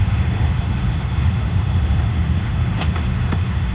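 Low, steady road rumble of a moving car heard from inside the cabin, with one sharp click about three seconds in.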